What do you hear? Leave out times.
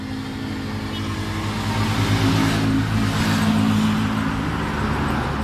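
An engine running with a steady low hum.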